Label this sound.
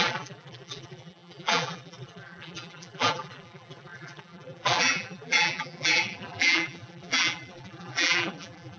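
hammer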